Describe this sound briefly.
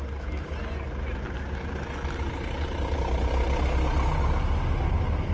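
A vehicle engine running close by under a steady low rumble.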